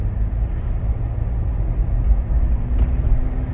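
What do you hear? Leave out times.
Car driving: a steady low rumble of engine and road noise.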